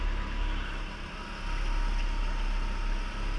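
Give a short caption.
Go-kart motor running flat out around a track, heard from on board: a whining tone that rises and falls several times as the kart speeds up on the straights and slows for the corners, over a steady rush of noise.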